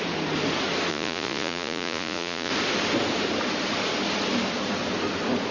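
Steady rushing water of a river rapids ride channel around a round raft boat, heard from on board.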